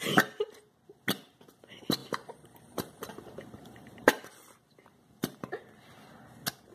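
Irregular sharp clicks and taps, roughly one a second, with a short cough-like burst about half a second in.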